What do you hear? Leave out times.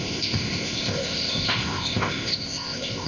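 Basketball dribbled on a hardwood gym floor during play, with short sneaker squeaks and voices calling out in the large hall.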